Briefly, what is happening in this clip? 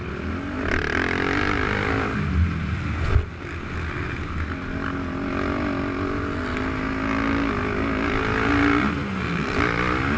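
450cc single-cylinder four-stroke race quad engine revving up and down hard, rising and falling again and again as the quad is ridden around a dirt track, heard from a camera mounted on the quad.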